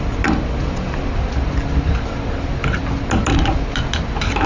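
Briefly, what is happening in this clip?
Screwdriver prying and knocking against the metal top parts of a car's rear suspension strut as they are worked loose.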